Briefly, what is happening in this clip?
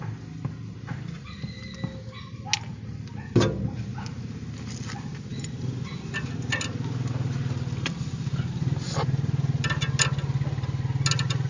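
Scattered metal clicks and clinks of a wrench working a nut on a truck's tie rod end, over a steady low hum.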